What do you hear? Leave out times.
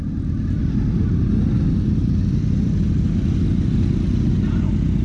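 Sport motorcycle engines running at low speed, a steady low rumble.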